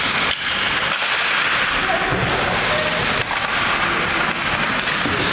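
Ice hockey play in a rink: a steady hiss of skates scraping the ice, broken by a few sharp clacks of sticks and puck, with faint calls from players or onlookers.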